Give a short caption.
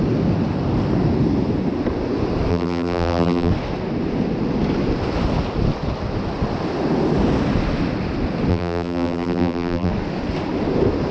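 Whitewater rapids rushing loudly and steadily around a kayak, heard from inside the rapid.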